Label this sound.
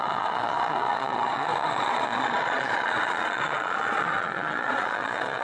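model train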